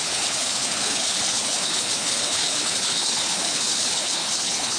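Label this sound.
stream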